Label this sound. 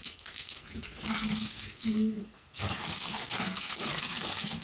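water splashing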